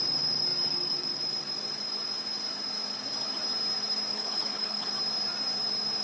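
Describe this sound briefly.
Metal lathe turning down a steel camshaft, the tool bit cutting with a steady high-pitched squeal over the machine's hum.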